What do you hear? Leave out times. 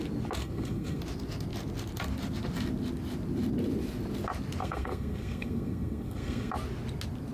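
Opinel knife working a small fish on a wooden cutting board.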